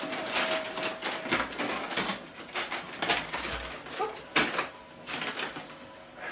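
Wrapped sweets being handled on a plate: a dense run of crinkling wrappers and small clicks and clatters, with a sharper click about four and a half seconds in.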